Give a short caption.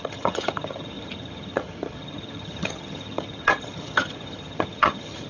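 Chess pieces being set down one after another on a chessboard, a quick irregular run of sharp clacks as the puzzle position is set up again.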